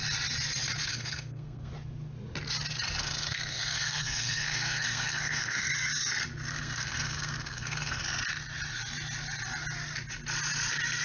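Clockwork wind-up toy wheel loader's spring motor whirring as it runs, a dense high buzz that breaks off briefly a few times, with a few sharp clicks and knocks.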